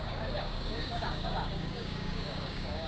南寮漁港, Lüdao Township - Visitors Pier
Visitors Pier
Binaural recordings
Sony PCM D100+ Soundman OKM II
Lyudao Township, Taitung County, Taiwan, 31 October 2014